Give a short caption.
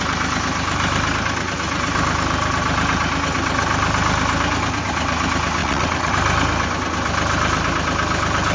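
Ford tractor's diesel engine running steadily as the tractor drives across a stubble field, heard close up from the driver's seat.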